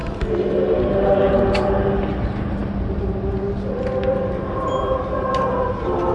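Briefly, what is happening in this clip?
A voice singing slow, long-held notes.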